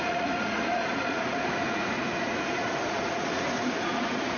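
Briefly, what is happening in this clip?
ICE 3 high-speed electric trainset moving slowly along the platform. A steady electric whine made of several high tones runs over the rolling noise of its wheels.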